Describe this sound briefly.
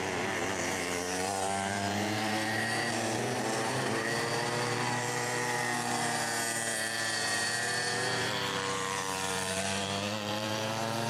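Several vintage two-stroke kart engines racing at once, their pitch rising and falling over and over as the karts accelerate and back off for corners.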